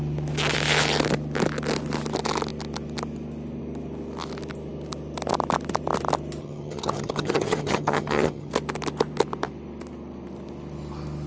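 Scrapes and irregular sharp clicks of someone moving about on a gritty concrete floor inside a small concrete pillbox, with a loud scrape about half a second in and bursts of clicks in the middle and latter part, over a steady low hum.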